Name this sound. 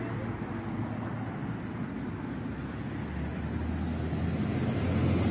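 bus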